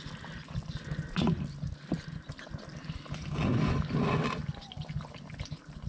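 Stew simmering in a cast iron Dutch oven, with liquid trickling and splashing as a ham hock is lifted out of the pot on a knife and wooden spatula about three and a half seconds in. A single sharp knock, the loudest sound, comes about a second in.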